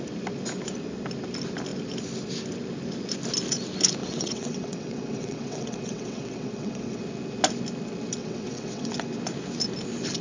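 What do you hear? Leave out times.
Metal buckle and D-ring on a leather belt collar jingling and clicking now and then as hands wind and pull braided nylon cord through the collar, over a steady low hum.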